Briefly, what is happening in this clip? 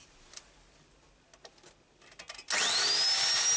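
Electric angle grinder in a cut-off stand.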